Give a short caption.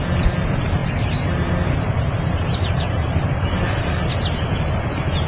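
Steady high-pitched insect chorus of the crickets kind, with a few short high chirps over a low rumble.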